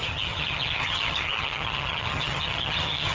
Binlang Rd., Beinan Township - in the woods
Stepping on leaves, Birds singing, Traffic Sound, Zoom H6 M/S